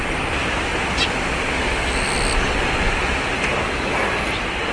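Steady rumble and hiss of a jet airliner taxiing, a JAL Airbus A350-900, at an even level throughout.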